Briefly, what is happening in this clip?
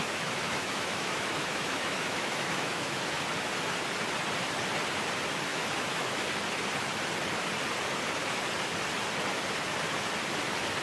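A narrow waterfall pouring onto rocks and running off over the stones below: a steady, even rush of falling and splashing water.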